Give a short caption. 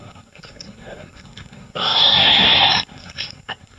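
Plastic gear cube puzzle being twisted by hand: faint irregular clicking and rattling of its geared pieces in short bursts.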